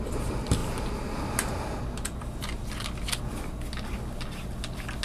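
A small Torx screwdriver working a screw on a spinning reel, with hands handling the reel's parts: light, scattered clicks and ticks, a few a second.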